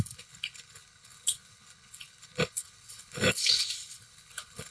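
Handling noise: a few light clicks and taps as a plastic RC toy car is set down on a book, with one louder knock about three and a half seconds in. No motor is running.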